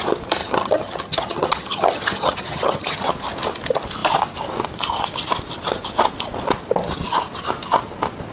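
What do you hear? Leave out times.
Close-miked crunching and chewing of crushed frozen frost ice, bitten off a spoon in mouthfuls: a dense, continuous crackle of many sharp crunches.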